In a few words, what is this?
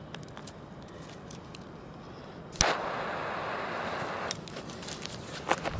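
firecracker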